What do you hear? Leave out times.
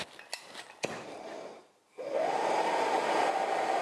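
A few clicks and knocks of handling.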